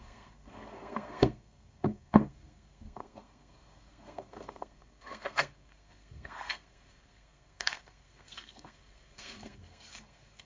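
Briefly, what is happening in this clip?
Cotton-gloved hands handling and opening a rigid cardboard Asus ROG Phone 5S Pro box: soft rubbing and sliding on the box, broken by irregular taps and knocks as its halves are opened and set down.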